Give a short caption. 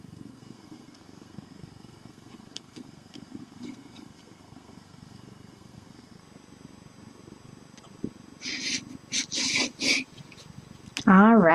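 Burlap fabric on a lampshade being handled and pressed while a hot-glued seam is worked: scattered rustles and a few knocks.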